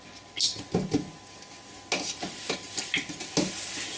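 A few light clicks and taps, spread out, as paint tubes and small plastic pots are picked up and handled on a work table.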